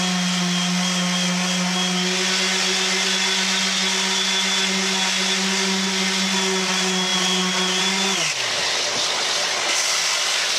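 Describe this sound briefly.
Makita random orbital sander with 240-grit paper running steadily, sanding back dyed figured maple.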